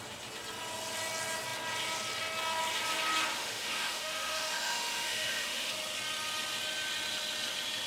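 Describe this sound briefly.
Large blade of an antique circular sawmill sawing through a pine log: a loud, steady saw noise with several high ringing tones.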